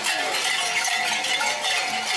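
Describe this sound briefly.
Bells clanking and jingling in a dense, uneven stream of strikes, with scattered crowd voices.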